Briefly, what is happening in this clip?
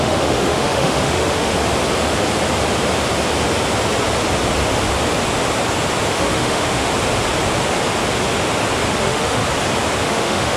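Steady rush of water pouring over a dam spillway and flowing through the river below.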